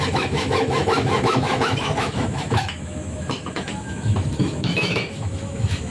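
Hand saw cutting through a plastic water pipe. Quick, even back-and-forth strokes, about five a second, for roughly three seconds, then slower, more uneven strokes.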